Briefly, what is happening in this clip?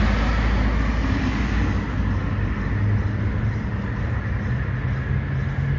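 Low, steady drone of distant diesel locomotives approaching along the line, their engine note shifting a little.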